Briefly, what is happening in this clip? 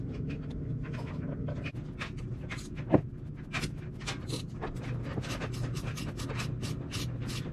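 Small clicks and scrapes of a screwdriver and hex driver working the shock-mount screws on an RC nitro buggy.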